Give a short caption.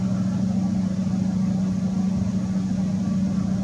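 A steady low mechanical hum like an idling engine, unchanging throughout.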